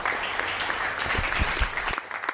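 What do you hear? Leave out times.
Audience applause.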